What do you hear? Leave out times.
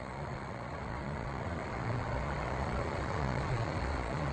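A KiHa 261 series diesel express train (the Lavender set on the Hokuto service) pulls out of the station past a platform.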